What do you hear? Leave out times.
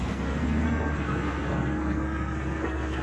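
Heavy bulldozer's diesel engine running under working load: a loud, low, steady drone.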